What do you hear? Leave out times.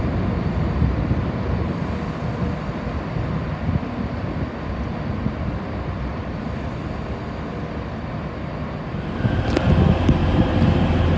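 Railway station ambience: a steady low rumble of trains running.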